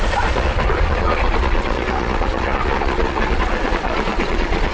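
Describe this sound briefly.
Steam locomotive working hard as it hauls a passenger train up the line and past, its exhaust beating steadily with hissing steam and the clatter of coach wheels on the rails.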